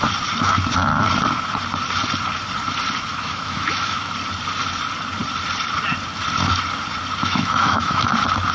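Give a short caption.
Water rushing and splashing around a dragon boat as its crew paddles, under a steady high hum, with a few louder surges of splashing and a couple of sharp knocks.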